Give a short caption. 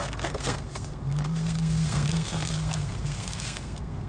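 Crinkling and rustling handling noise inside a car, over a low steady car hum.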